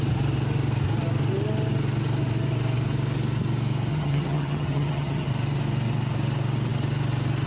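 Small motorcycle engine of a motorized tricycle running steadily, heard from inside the passenger sidecar.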